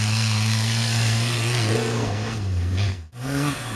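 Small tractor engine running steadily at high revs, then dropping in pitch about two seconds in. After a sudden cut near the end, a tractor engine runs again at a different pitch as it drives past.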